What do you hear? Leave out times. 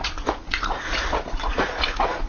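Two people eating at a table: close-up chewing, biting and crunching of food, with irregular clicks of chopsticks against porcelain bowls.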